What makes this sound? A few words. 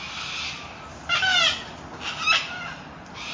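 cockatoo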